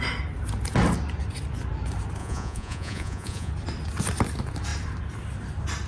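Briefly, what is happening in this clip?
Plastic label holder stand being handled on a hard tabletop.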